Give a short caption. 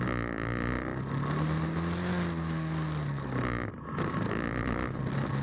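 Honda Fourtrax 300 ATV's single-cylinder four-stroke engine during riding.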